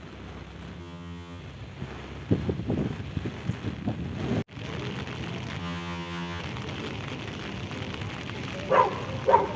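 Steady rain and floodwater noise, with a cluster of knocks and thumps about two and a half seconds in. After an abrupt cut, rain hissing on a flooded street, and near the end three short loud calls.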